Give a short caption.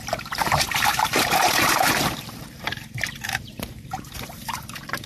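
Water splashing, sloshing and trickling in irregular spells.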